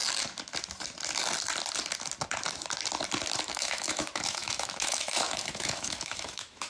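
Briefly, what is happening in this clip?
Foil wrapper of a baseball card pack being torn open and crinkled in the hands.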